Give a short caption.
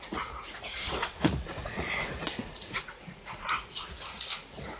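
Dogs playing and jumping up on a person.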